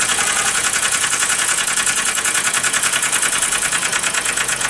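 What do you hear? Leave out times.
Mamod SP6 toy stationary steam engine running fast, the rapid even beat of its single cylinder under a hiss.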